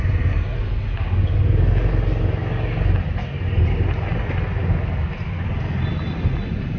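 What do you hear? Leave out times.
Motorbike and car traffic on a busy city street: engines running steadily.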